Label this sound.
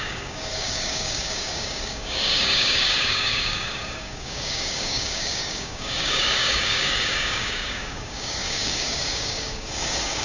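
breathing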